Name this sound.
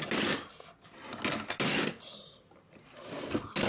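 toy car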